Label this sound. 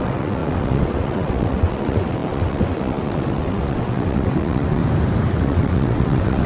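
ocean surf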